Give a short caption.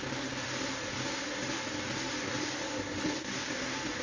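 Single-disc rotary floor scrubber running steadily: its motor hums and its spinning brush scrubs a soaked rug.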